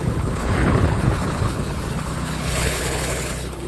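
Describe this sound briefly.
A go-kart's small engine running at high revs while the kart is driven, its pitch wavering up and down with the throttle over a steady rushing noise.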